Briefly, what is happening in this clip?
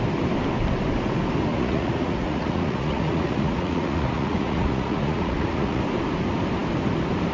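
Steady rush of fast-flowing river water over rocks, an even hiss with no breaks.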